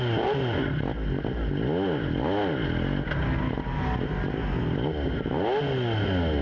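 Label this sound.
UTV engine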